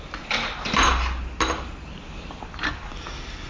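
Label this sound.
air blow gun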